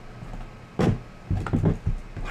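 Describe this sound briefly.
Plastic shrink-wrap crinkling and tearing as it is pulled off a trading-card hobby box.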